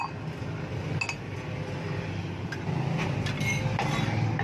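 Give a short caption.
Metal fork and spoon clinking against a ceramic bowl while stirring chopped tomatoes, onion and ginger in vinegar and soy sauce.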